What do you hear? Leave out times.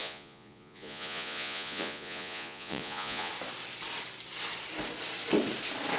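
Plastic wrapping and cardboard packing rustling and crackling as they are handled, with a few soft knocks from a boxed item being moved.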